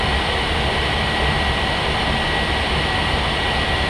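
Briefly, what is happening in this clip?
Steady in-flight cockpit noise on an Airbus A320 flight deck.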